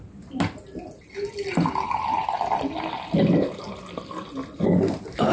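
Water pouring from the cold tap of a Midea countertop water dispenser into a drinking glass, a steady stream lasting about a second and a half. A few short sounds follow it, and there is a louder burst of sound near the end.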